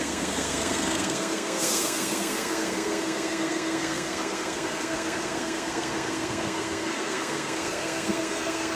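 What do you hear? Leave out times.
Red double-decker diesel bus drawing up at a stop, its engine idling with a steady hum while it stands.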